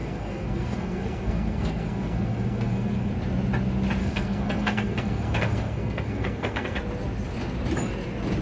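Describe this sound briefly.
Iveco bus engine running under way on a winding road, heard from inside the cabin near the driver as a steady hum and road rumble.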